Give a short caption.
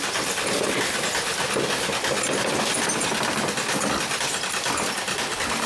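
Dog sounds.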